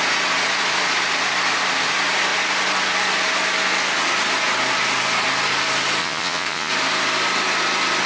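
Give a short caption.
Pull-start petrol engine of a pressure washer running steadily under load, with the high-pressure water jet hissing against a concrete floor.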